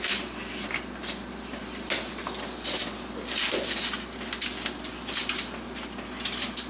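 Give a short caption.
Aluminium foil crinkling and rustling in irregular short crackles as hands rub seasoning into a whole redfish on a foil-lined baking sheet, over a steady low hum.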